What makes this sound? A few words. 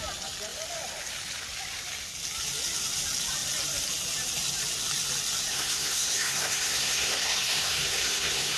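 fountain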